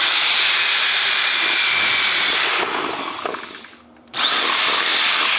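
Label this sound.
electric drill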